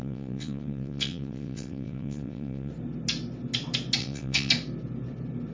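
Jojoba oil being dripped from a small bottle into a bowl of melted soap base: faint, sharp clicks, a few scattered at first and then a quick run of about seven in the space of a second, over a low steady hum.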